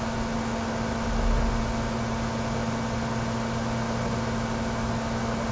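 Steady hiss with a low electrical hum: the background noise of a voice recording, with a slight low bump about one and a half seconds in.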